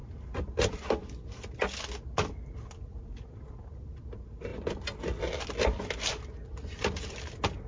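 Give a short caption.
Irregular sharp clicks and knocks with short stretches of rustling, as of small objects being handled and set down.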